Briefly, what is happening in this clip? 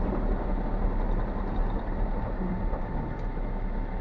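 Car driving over a rough, broken road surface, heard from inside the cabin.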